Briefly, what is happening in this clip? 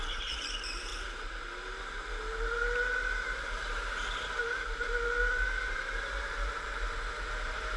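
Electric go-kart motor whining, its pitch climbing again and again as the kart accelerates and dropping back into the corners, over a steady low rumble heard from on board the kart.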